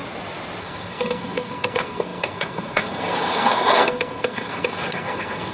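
A dozen or so sharp clicks and light metallic clinks, some with a short ring, between about one and five seconds in, with a brief scraping rush near four seconds, over a quiet background.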